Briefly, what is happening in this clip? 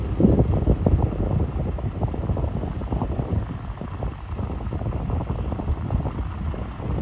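Wind buffeting the microphone outdoors.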